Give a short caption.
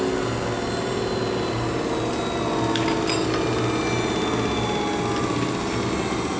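Parker-Majestic internal grinder running with its table traversing under power stroke: a steady motor hum.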